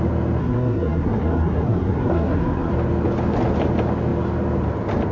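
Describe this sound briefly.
Road noise and engine hum inside a moving vehicle driving over bumpy roads, with scattered knocks and rattles from the bumps.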